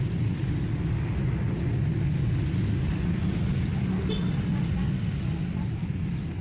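Steady low outdoor rumble of background noise, with faint rustling of the nylon tent fly as its door panel is rolled up by hand.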